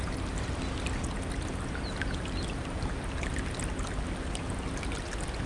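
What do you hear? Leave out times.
Shallow rocky stream rushing over stones in small rapids: a steady, even rush of water flecked with tiny splashes.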